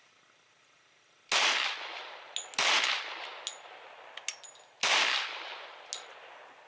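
Three unsuppressed shots from a Glock 20 Gen 4 10mm pistol firing subsonic 180-grain full-metal-jacket rounds, each a sharp bang with a long echoing tail off the roof of the shooting hut. The shots come at uneven gaps, and there are light metallic clinks between them.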